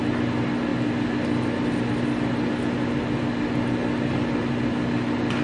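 Steady low room hum with a constant low tone, with no distinct sounds over it.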